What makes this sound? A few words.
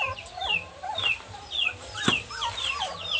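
chick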